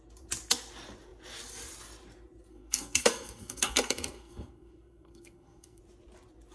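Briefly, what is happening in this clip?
A small hard object clacking and scraping as a hand taps and slides it across a granite countertop.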